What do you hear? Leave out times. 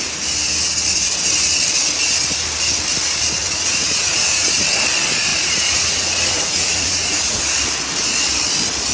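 Foam lance at a self-service car wash spraying thick foam onto a car's bodywork: a steady, loud hiss.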